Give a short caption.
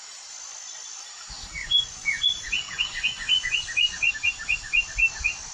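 Birds calling over a steady, high insect drone.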